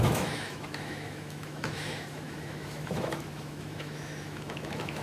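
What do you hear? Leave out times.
A red fox shifting about in a wire crate: scattered rustling and light knocks as its paws and splinted foreleg move on the plastic floor mat and towel.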